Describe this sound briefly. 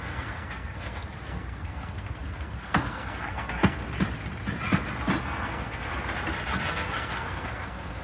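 Freight train of boxcars and tank cars rolling past: a steady rumble of steel wheels on rail.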